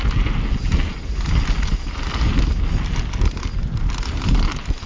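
Mountain bike rolling fast down a loose dirt singletrack: tyres crunching on the dirt and the bike rattling over bumps in many short clatters, under heavy wind buffeting on the action camera's microphone.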